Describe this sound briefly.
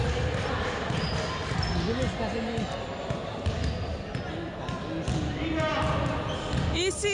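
Basketball game on a hardwood gym floor: the ball bouncing and sneakers squeaking.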